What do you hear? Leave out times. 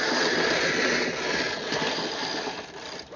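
A single click as a sailboat's rope clutch is opened.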